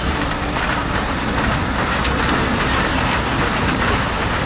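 2-10-0 steam locomotive No. 90 working its train as it approaches, its exhaust and the train's running on the rails making a steady rumble.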